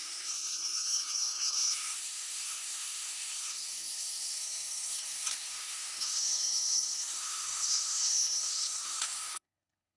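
High-speed electric power tool working material. Its motor tone dips in pitch several times as it bites in, over a loud hissing of the cut, with two sharp clicks.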